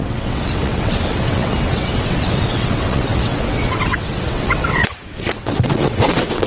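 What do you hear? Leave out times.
Wild turkeys at close range, gobbling and calling over a steady background.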